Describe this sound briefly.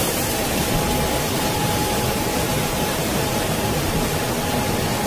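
Steady rushing hiss of a car-body paint booth, with robot arms spraying paint.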